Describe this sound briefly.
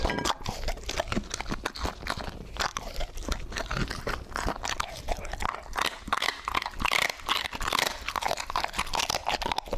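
Golden retriever biting and chewing crunchy food close to the microphone: a dense, unbroken run of crisp crunches and chews.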